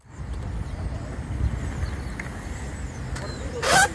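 Outdoor city street ambience: a steady low rumble, with a brief loud rush of noise near the end.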